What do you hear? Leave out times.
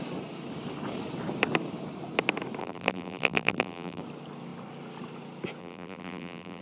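A steady engine drone runs under a dog wading and splashing in shallow lake water.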